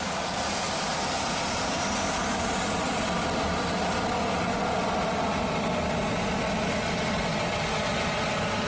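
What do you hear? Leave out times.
Airbus A320 jet engines at takeoff power during the takeoff roll: a loud, steady rushing noise.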